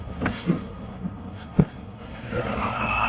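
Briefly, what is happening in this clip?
A few light knocks of handling.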